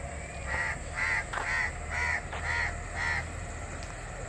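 A crow cawing six times in quick succession, about two caws a second, over a faint low outdoor rumble.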